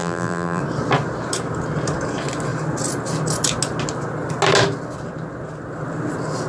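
Small handling sounds as ribbon is folded and set under a sewing machine's needle: a click about a second in, a few light ticks, and a short, louder clatter about two-thirds of the way through, over a steady low hum.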